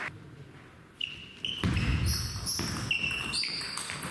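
Table tennis rally: the ball clicking off bats and table, with sports shoes squeaking on the hall floor. It starts after a quieter pause about a second in.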